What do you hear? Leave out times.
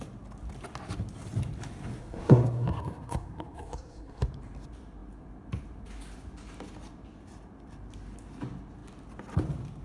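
A cardboard appliance carton being handled and unpacked: irregular scraping and crackling of cardboard and packing tape, broken by a few sharp knocks.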